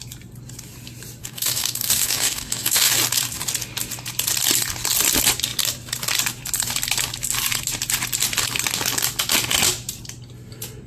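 Wrapper of a baseball card pack crinkling and tearing as it is pulled open by hand, starting about one and a half seconds in and going on in irregular crackles until shortly before the end, loudest just before it stops.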